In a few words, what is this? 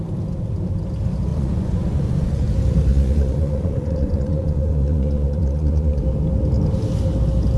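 gondola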